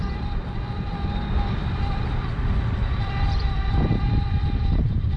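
Wind rumbling on the camera microphone while riding a seated electric scooter, with a faint steady whine that shifts slightly in pitch over it.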